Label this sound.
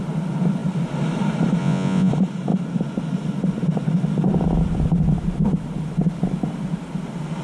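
ocean surf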